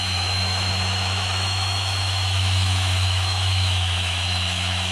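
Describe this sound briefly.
A motor running steadily and loudly with a high whine and a low hum underneath, typical of an electric power tool.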